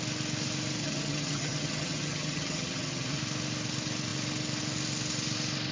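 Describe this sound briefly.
A small engine running steadily at an even pitch, with the hiss of artificial rain spray falling on wet pavement.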